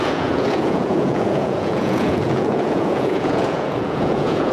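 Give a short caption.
Skateboard wheels rolling around a wooden bowl in a continuous rumble, broken by sharp clacks of the board hitting the surface.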